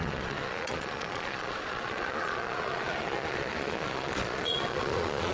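Steady road traffic noise heard while riding a bicycle along a road, with a few light clicks.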